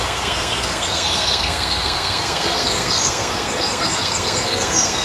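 Woodland songbirds singing, with many short chirps and quick repeated phrases, over a steady low rumble.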